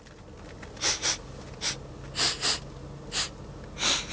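A person sniffing into an open popcorn bag: about eight short sniffs, some in quick pairs.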